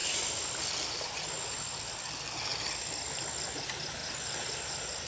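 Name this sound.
insects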